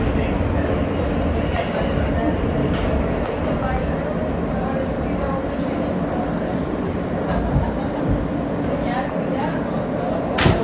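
Inside a New York subway car, a steady low rumble of wheels and running gear as the train slows along an elevated station platform. There is one sharp click near the end.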